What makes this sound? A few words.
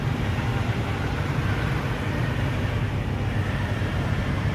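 traffic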